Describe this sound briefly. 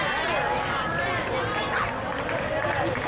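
Several people's voices calling out and talking at once over crowd chatter at an outdoor track meet.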